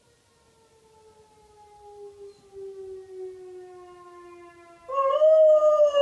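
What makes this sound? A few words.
dog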